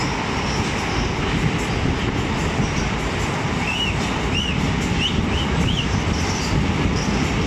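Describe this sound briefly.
Passenger train running through a rail tunnel, heard from an open coach door: a steady, loud rumble of wheels on track.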